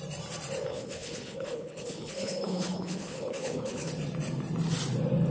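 Pencil scratching on sketchbook paper in many short writing strokes, over a faint steady low hum.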